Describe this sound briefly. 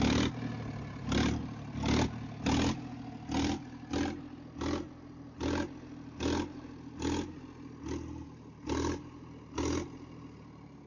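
Swaraj 963 FE tractor's three-cylinder diesel engine started with its silencer removed, running on an open exhaust.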